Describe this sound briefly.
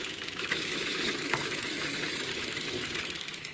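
Toy car-carrier truck pushed by hand across a wooden floor: its plastic wheels rolling and rattling.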